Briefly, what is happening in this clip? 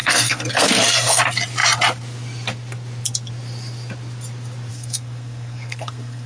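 Airbrush handling at a modelling bench.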